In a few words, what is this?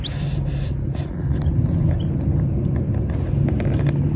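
chick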